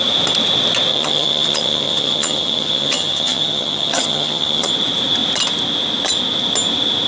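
Steady high-pitched drone of insects over a soft outdoor hiss, with irregular sharp ticks about once or twice a second.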